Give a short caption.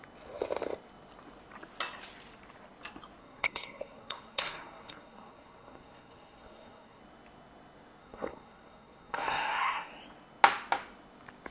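Close-miked eating noises: chewing with scattered mouth clicks and small crunches, and the crackle of shellfish shells being peeled by hand.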